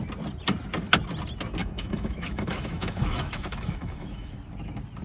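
Irregular clicks and light knocks of the plastic dash bezel of a second-generation Dodge Ram being worked loose and pulled from the dashboard, its brittle clips creaking and snapping against the dash.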